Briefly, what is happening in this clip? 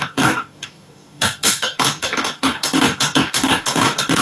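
A spoon stirring gravy in a jug, a fast, irregular run of clicks against the sides.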